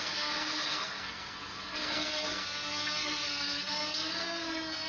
Oosterparkbuurt, Amsterdam, Nederland - Restoration works on a old school.
Restauratiewerkzaamheden/restoration work 3e H.B.S. Mauritskade (Amsterdam, July 22nd 2013) - binaural recording.